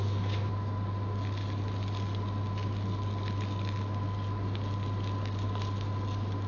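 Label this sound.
hum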